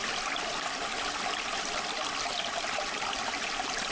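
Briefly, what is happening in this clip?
Small waterfall, several streams falling over rocks and splashing steadily into a shallow pool.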